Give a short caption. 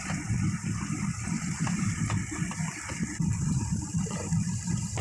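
Lote fish (Bombay duck) and potato mixture frying in a non-stick kadai while it is stirred and scraped with a silicone spatula. Steady rushing noise throughout, with a few light knocks of the spatula against the pan.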